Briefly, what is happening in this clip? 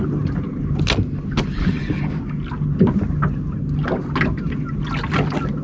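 Small boat's outboard motor running at low speed, a steady low hum, with scattered knocks and clicks of fishing tackle and the hull.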